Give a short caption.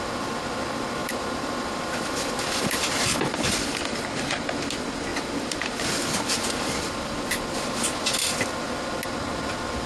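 Multimeter surge-test bench: a steady electrical hum broken by about a dozen sharp clicks and snaps at irregular intervals.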